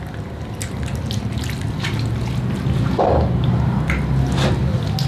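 Wet squelching and smacking of hands rubbing spice marinade into a whole raw lamb, the meat and fat squishing under the palms in many short irregular smacks. One louder thump comes about three seconds in.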